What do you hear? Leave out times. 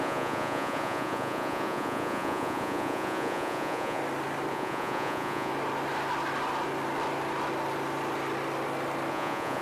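Troy-Bilt pressure washer's small gas engine running steadily at a constant pitch, with the hiss of its spray wand blasting water onto a riding mower's engine.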